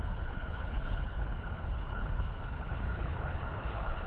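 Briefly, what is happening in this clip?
Jet airliner on landing, passing close by: a steady jet engine rumble, with several thin turbofan whines slowly falling in pitch.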